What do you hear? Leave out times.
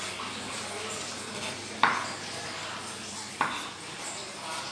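Kitchen knife slicing wood ear mushrooms into thin strips on a wooden chopping board: irregular knocks of the blade on the board. A few knocks are sharper.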